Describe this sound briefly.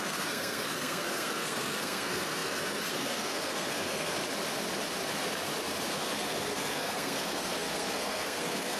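Water pouring down a small rocky cascade into a river pool: a steady, unbroken rush of splashing water.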